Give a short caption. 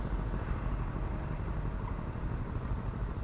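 Motor scooter riding along a street: the small engine running with steady road and wind rumble on the camera.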